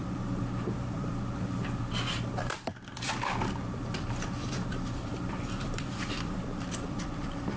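Light clicks and rustles as a rolled paper tube and scissors are handled, over a steady low hum.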